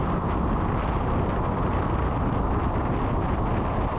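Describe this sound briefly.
Wind and road noise from a car driving at steady speed, picked up by a GoPro mounted on the hood: a constant rush, heaviest in the low end, that holds at one level throughout.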